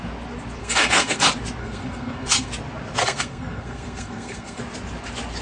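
Short, sharp rasping handling sounds as wire H-stakes are fastened together by hand: a quick run of about four, then a single one, then a softer couple.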